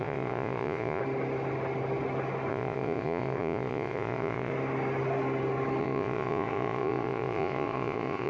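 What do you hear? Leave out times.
A motor running at a steady speed: a constant drone with a fixed hum that does not change.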